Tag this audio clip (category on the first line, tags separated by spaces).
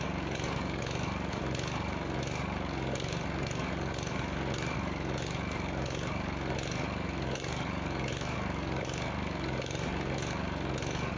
Sound effects > Other mechanisms, engines, machines
shutoff 4-stroke stall engine four-stroke lawnmower motor lawn-equipment